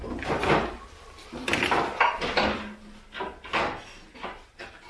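A person climbing up onto a compact tractor's backhoe seat: irregular rustling and clunks from clothing, boots and the machine's metal frame, with a brief creak a little before the middle.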